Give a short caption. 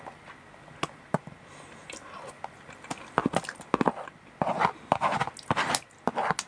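Eating sounds: a metal spoon clicking and scraping against a black plastic takeaway tray as the last of the curry and rice is scooped up, with chewing in between.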